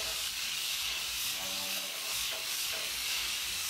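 Thick steak sizzling on a hot ridged griddle pan, a loud, steady hiss of searing meat in oil.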